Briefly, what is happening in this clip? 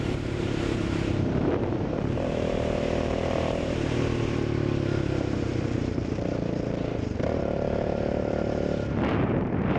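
Yamaha Raptor 700R quad's single-cylinder four-stroke engine under way, its pitch rising and falling again and again as it revs up through the gears and eases off.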